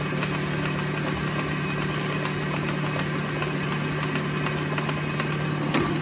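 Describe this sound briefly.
Metal lathe running steadily with a low hum as a steel ball stud spinning in its chuck is polished with abrasive cloth.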